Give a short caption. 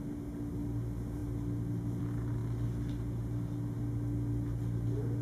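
Room tone.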